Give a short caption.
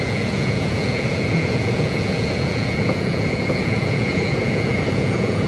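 Tsukuba Express train running at speed, heard from just behind the driver's cab and played back at double speed.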